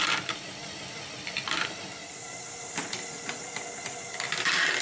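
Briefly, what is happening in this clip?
LEGO Great Ball Contraption drum module running.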